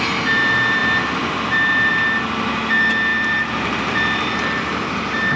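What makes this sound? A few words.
excavator alarm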